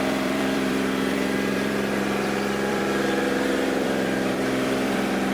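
Engine of a small trackless tourist train running steadily at a constant pitch as it pulls its open passenger cars past.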